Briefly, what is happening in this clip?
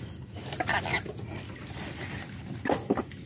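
Scattered knocks, clicks and scrapes of a wire-mesh traditional fish trap being handled against a wooden boat.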